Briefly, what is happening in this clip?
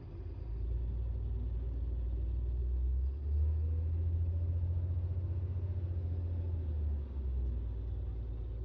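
Interior sound of a Denning Phoenix city bus under way, its rear-mounted Caterpillar diesel giving a loud low drone that steps up and down in pitch several times as the automatic gearbox shifts, with rising whines as it accelerates.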